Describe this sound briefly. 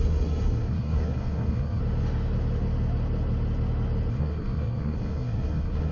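Vehicle engine idling: a steady low hum that does not change.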